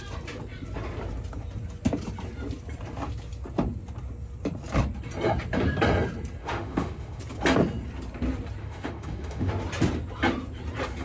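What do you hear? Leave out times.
Puppies eating soft food from plastic tubs, with scattered lapping, clicks and knocks against the tubs and the plastic cage floor, over a steady low hum.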